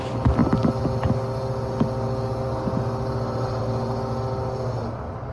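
Roll-off truck running while its tarp arm pulls a cover over the container: a steady mechanical hum and whine that drops off about five seconds in, with a few knocks near the start.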